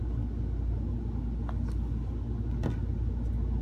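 Steady low background hum, with a few faint clicks about halfway through and again near three seconds in as the shoe and its laces are handled.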